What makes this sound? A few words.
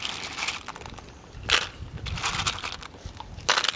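shells in wok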